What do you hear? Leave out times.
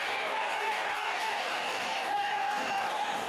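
Basketball game sounds in a reverberant sports hall.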